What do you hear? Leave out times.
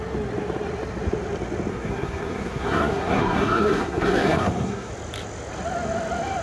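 Axial SCX6 Jeep Wrangler Rubicon RC crawler's electric motor and geared drivetrain whining as it crawls up a rock ledge.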